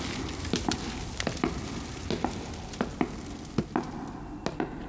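A run of sharp clicks and knocks, many in close pairs repeating about every two-thirds of a second.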